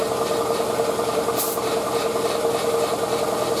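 Shop air compressor running steadily, a constant mechanical hum at one pitch. A brief hiss about one and a half seconds in.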